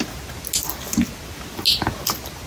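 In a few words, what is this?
chewing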